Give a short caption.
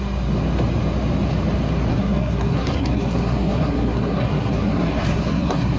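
Rear-loader garbage truck running.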